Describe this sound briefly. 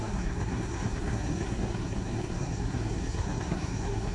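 A speedboat's engines running steadily under power as it churns away from the dock.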